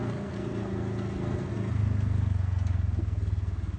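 Off-road buggy's engine running under way, a steady low rumble with fast pulsing that gets louder about two seconds in.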